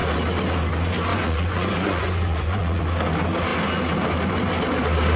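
Excavator's diesel engine running steadily with a deep low hum, swelling slightly just before the end.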